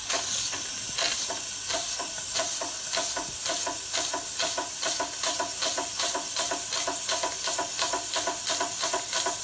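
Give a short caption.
Schoenner Vulkan live-steam model engine running on its first steam test, its slide valve not yet fully adjusted: a rapid, even chuffing of exhaust beats over a steady hiss.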